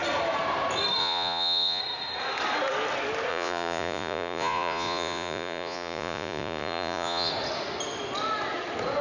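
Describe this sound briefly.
Live basketball game in a large echoing gym: the ball bouncing on the hardwood, sneakers giving short high squeaks on the court, and players and spectators calling out.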